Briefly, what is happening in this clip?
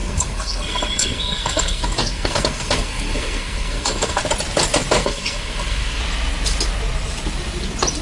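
Scattered light clicks and taps from hand work on electrical wiring, over a steady low hum.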